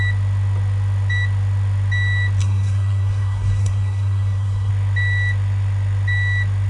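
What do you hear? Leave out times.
Multimeter continuity beeper giving about eight short, high beeps at irregular intervals.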